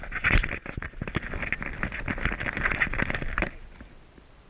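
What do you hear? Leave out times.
Handling noise from a camera worn on a dog's collar.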